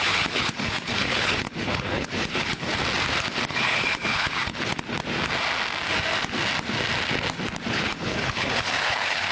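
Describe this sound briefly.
Fireworks finale.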